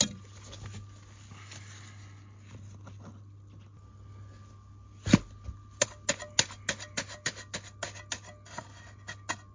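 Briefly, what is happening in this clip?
Small river stones knocking and clinking against each other as they are stacked into a dry stone wall.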